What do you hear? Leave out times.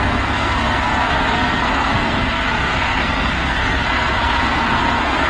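Mack Granite roll-off truck's diesel engine running steadily at idle, with a steady high whine over it while the tarp arm is working.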